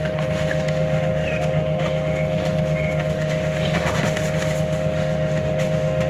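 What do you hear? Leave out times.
Newly hatched quail chicks peeping in short, high chirps over a steady low mechanical hum.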